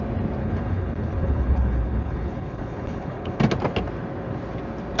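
A vehicle running with a low rumble that eases off after a couple of seconds, then a few sharp clicks about three and a half seconds in and again near the end.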